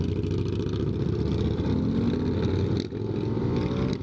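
Honda Grom's small single-cylinder engine running under the rider as it moves along with a group of motorcycles, heard from a helmet camera with wind noise. The engine note rises in the middle and drops briefly twice, about three and four seconds in.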